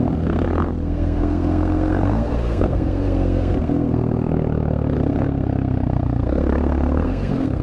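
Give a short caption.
A sport ATV engine running under way, its pitch stepping up and down as the rider works the throttle and gears, with scattered short clattering knocks over rough ground.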